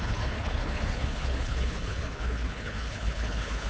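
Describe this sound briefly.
Classic cars driving past one after another, a steady low rumble of engines and tyres on the road.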